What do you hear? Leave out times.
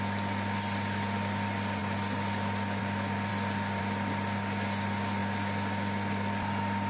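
Gravy sizzling in a frying pan while a wooden spoon stirs and scrapes it, over a steady low hum.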